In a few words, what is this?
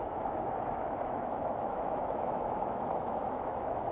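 floodwater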